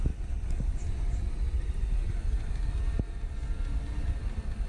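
iRobot Roomba robot vacuum running on carpet: a steady low hum with a couple of faint ticks, which the owner calls pretty quiet.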